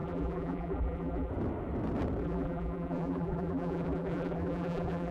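Jet airliner engines roaring, a loud, steady deep rumble.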